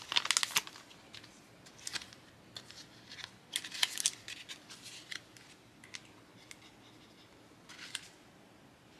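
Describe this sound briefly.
Plastic blind-bag packaging being handled and torn open, with dense bursts of crinkling and tearing.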